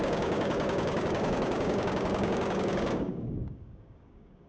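A long, continuous burst of automatic machine-gun fire, blanks from a film-set prop gun, in very rapid even shots; it stops a little over three seconds in and the echo dies away.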